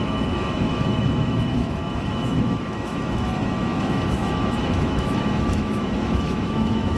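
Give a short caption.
Cabin sound of a Bombardier CRJ-200 taxiing: the steady whine of its two rear-mounted General Electric CF34 turbofans at low power, over the rumble of the wheels on concrete.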